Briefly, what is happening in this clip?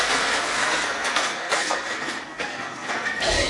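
A pile of aluminium drink cans tumbling down off a shelf and clattering and rolling across a wooden floor. The dense metallic clatter thins to scattered knocks.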